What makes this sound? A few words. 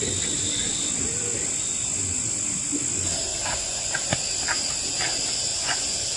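insects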